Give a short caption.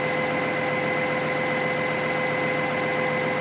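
Heil Retriever garbage truck idling with a steady whine.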